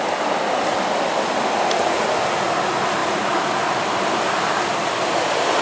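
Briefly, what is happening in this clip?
Very high blizzard winds blowing hard, a steady rushing noise with no letup.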